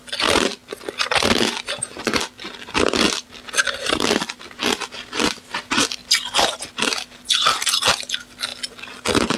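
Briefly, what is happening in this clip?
Hard ice cubes being bitten and chewed close to a clip-on microphone.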